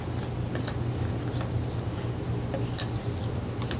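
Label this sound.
game pieces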